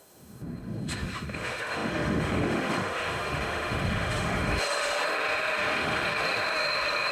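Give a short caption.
Geoprobe direct-push rig running, its engine and hydraulics working as the probe head is brought down to put light pressure on the CPT rod string.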